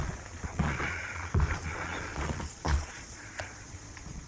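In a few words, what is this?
footsteps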